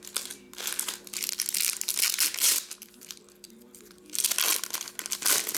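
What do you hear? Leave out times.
Silver foil wrappers of Topps Chrome baseball card packs crinkling and tearing as they are opened by hand, in repeated bursts with short pauses, over a steady low hum.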